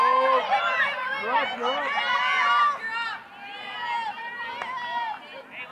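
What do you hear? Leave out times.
Players, coaches and spectators calling out and shouting at a fastpitch softball game.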